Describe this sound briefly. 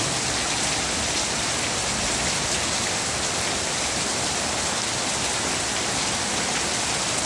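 Heavy rain falling steadily, splashing into a water-filled plastic basin and onto concrete and garden foliage.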